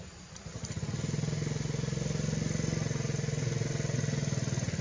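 A small engine running with a fast, even low pulsing, coming in about a second in and holding steady.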